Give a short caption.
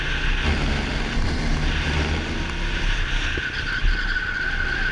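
Go-kart engine running at speed on track, its pitch rising and falling as the kart goes through corners and straights, with steady rushing noise over it.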